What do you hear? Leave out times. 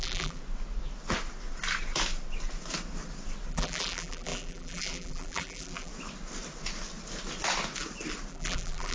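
A Great Pyrenees chewing cabbage leaves and stems.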